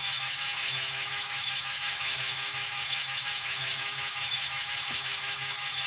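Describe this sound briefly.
Small LEGO electric motor running steadily, its plastic gears and crank linkage whirring and clattering as they rock a computer mouse back and forth.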